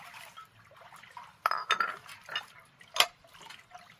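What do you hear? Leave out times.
Chickens clucking.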